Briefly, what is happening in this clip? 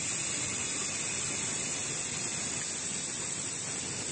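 Steady high-pitched insect chorus, a continuous shrill hiss from the surrounding vegetation.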